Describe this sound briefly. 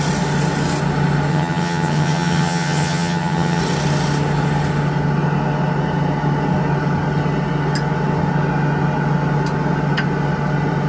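Wood lathe motor running with a steady hum while a turning tool cuts a spinning zelkova bowl blank, the cut hissing and scraping on and off.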